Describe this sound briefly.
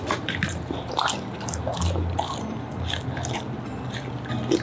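A cane corso chewing and smacking on pieces of bacon and steak taken from a hand, making a dense, irregular run of wet clicks and smacks.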